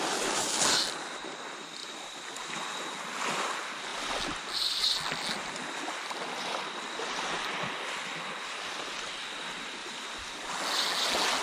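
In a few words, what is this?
waves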